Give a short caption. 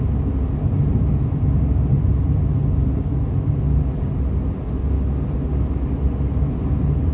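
Steady low rumble of a moving train heard from inside the carriage: wheels and running gear on the rails, holding an even level throughout.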